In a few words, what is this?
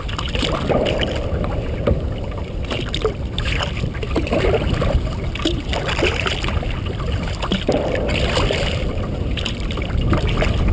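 kayak paddle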